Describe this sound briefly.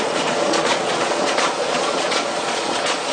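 Ryobi 3302HA two-colour sheetfed offset printing press running: a steady mechanical hum with a fast, even clatter of ticks.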